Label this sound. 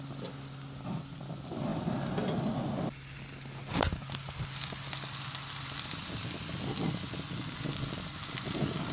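grill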